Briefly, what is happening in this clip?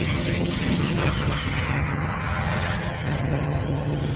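An MD-90's two rear-mounted IAE V2500 turbofans at takeoff power as the jet rolls past, lifts off and climbs away.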